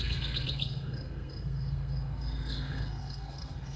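Outdoor birdsong: a songbird's fast trill falling in pitch for about the first second, then a thin high note repeated two or three times a second, with one short downward call near the end.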